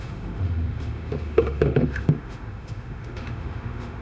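A plastic measuring scoop clicking and knocking against a plastic powder tub while powder is scooped out, a handful of light knocks in the middle, over a low hum that stops partway through.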